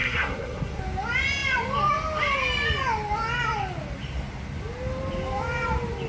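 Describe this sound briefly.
Two cats yowling at each other in a territorial standoff: long, drawn-out calls that waver up and down in pitch, the two voices overlapping at times.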